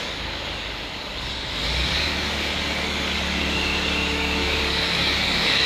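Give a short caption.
Diesel engine of an ACE pick-and-carry hydraulic crane running while the boom lifts a one-ton jumbo bag onto a truck.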